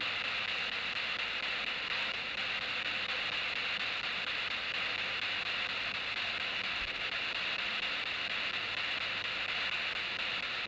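Spirit box radio sweeping, giving a steady loud hiss of radio static with no clear words in it.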